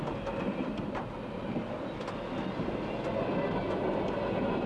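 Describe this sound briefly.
Freight train of double-stack container cars rolling past a grade crossing, its wheels clattering steadily, heard from inside a car with heavy rain falling on it.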